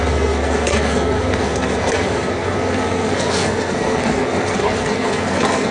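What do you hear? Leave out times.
Metal tongs scraping and clicking against a pan while tossing fettuccine in simmering cream sauce.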